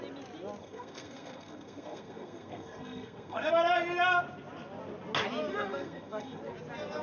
Pl. du Maréchal Foch, Saint-Omer, France - St-Omer - Marché du samedi
St-Omer
Marché du samedi matin - les marchands de fleurs (Tulipes...)